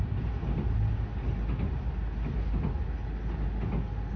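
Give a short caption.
Cabin running noise of an N700S Shinkansen train: a steady low rumble with frequent light clicks and knocks from the wheels and track.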